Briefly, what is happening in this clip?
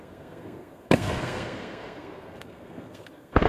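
Aerial firework shells bursting.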